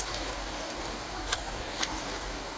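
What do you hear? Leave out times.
Shallow rocky stream flowing steadily, with scattered small clicks over it.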